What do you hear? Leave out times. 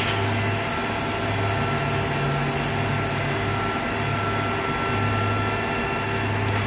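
Plastics strand pelletizing line running: a steady low hum with several constant whining tones above it, and scattered sharp clicks and knocks.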